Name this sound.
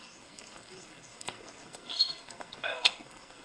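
rooster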